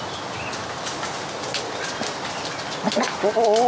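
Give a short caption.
Goats browsing in brush, with twigs and leaves rustling and snapping.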